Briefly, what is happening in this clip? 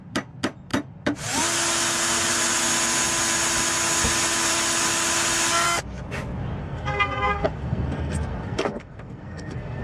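A quick run of about ten clicks.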